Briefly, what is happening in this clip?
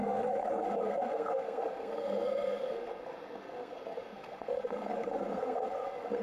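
Scuba diver breathing through a regulator underwater.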